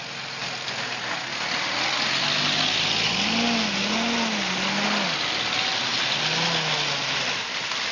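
A convoy of WWII military jeeps and trucks driving past one after another, engines revving as each goes by. The sound grows louder from about a second in, with the engine note rising and falling as the vehicles pass.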